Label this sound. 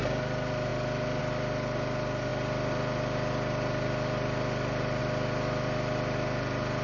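lawn tractor engine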